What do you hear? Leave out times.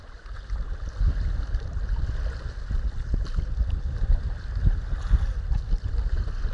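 Wind buffeting the microphone as a loud rumble that rises and falls in gusts, over choppy water sloshing against a kayak's hull.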